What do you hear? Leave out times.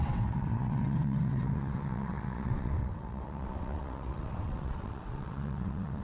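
Tram rolling past over the rails.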